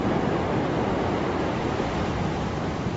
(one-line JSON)
{"title": "達仁鄉南田海岸, Taitung County - Sound of the waves", "date": "2018-03-23 11:41:00", "description": "Close to the wave, Rolling stones\nZoom H2n MS+XY", "latitude": "22.25", "longitude": "120.89", "altitude": "4", "timezone": "Asia/Taipei"}